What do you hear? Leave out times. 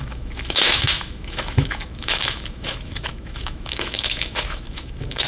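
Liquid-starch slime being kneaded and squeezed by hand, giving a string of small sharp pops and crackles as trapped air bursts.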